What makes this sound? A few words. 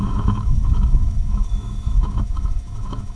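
jay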